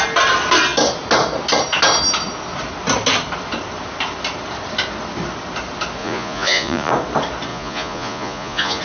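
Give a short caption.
Metal cookware clanking at a frying pan on the stove.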